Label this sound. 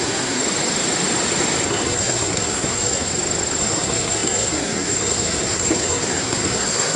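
insect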